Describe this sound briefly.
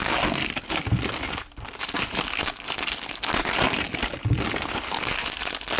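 Foil wrappers of Topps Chrome trading-card packs crinkling and crackling as the packs are torn open and handled, in dense, irregular crackles throughout.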